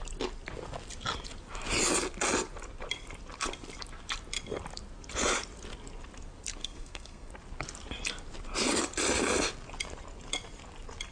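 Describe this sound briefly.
Close-miked eating of spicy instant noodles: wet chewing and a few longer slurps, with short clicks of chopsticks against the plate.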